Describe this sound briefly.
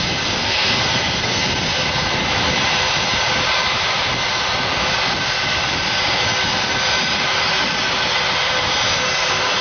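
An Airbus A319 airliner's twin jet engines running steadily at taxi power as the jet taxis past: a continuous whine over a roar.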